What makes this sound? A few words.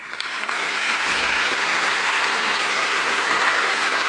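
audience applause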